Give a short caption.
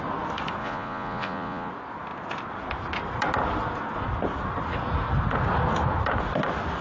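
Handling sounds of a leather hatchet sheath and hatchet on a wooden workbench.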